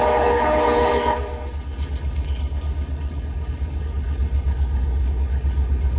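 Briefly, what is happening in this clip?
Diesel freight locomotive's horn.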